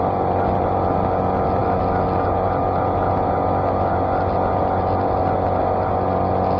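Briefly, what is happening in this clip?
Outboard motor on a 16-foot flats skiff running steadily at full throttle, its pitch holding level, with water rushing along the hull as the boat planes at top speed.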